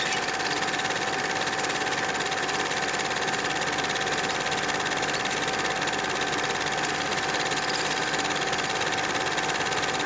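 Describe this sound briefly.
Cine film projector running, a steady mechanical whirr with a constant hum that does not change.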